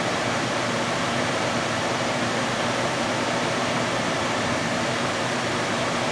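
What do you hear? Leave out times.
Lampworking bench torch burning with a steady rushing hiss, a faint low hum beneath it.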